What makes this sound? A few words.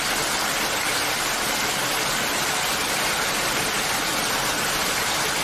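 rain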